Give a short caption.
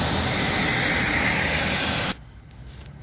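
Traffic on a wet road.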